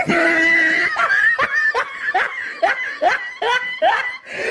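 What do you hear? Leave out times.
A person laughing hard.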